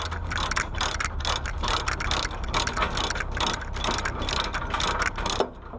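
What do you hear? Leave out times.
Tie-down chains and their binders being released and pulled off a trailer deck: irregular clanking and rattling of steel chain and hardware, over a steady low rumble.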